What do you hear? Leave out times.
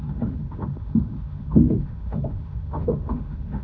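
Water lapping and slapping irregularly against the hull of a small boat riding on calm sea, with a low rumble underneath.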